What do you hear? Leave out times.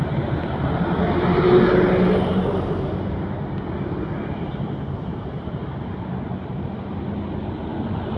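Busy street traffic: diesel trucks and motorcycles passing close, with engine and tyre noise.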